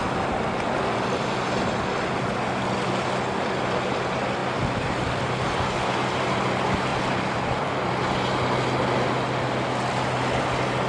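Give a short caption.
Steady wash of wind and water along the shore.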